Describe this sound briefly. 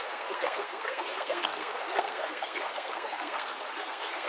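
Forest stream rushing in small rapids over rock slabs: a steady, even rush of water with no let-up.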